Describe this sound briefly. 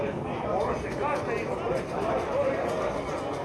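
Voices talking and calling out, several overlapping and not clearly worded.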